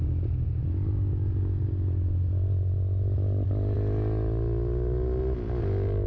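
Motorcycle engine heard from an onboard camera, running hard under acceleration. The revs climb steadily through the middle and dip briefly near the end, with wind rush on the microphone.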